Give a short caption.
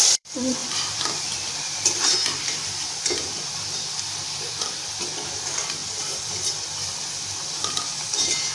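Elephant foot yam pieces deep-frying in oil in a steel kadai, sizzling steadily, with a slotted steel ladle clinking and scraping against the pan as the pieces are stirred and lifted out.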